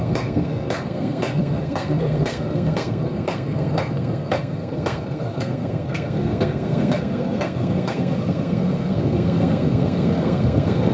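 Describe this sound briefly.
Old kerosene pressure blowtorch giving a steady low rumble.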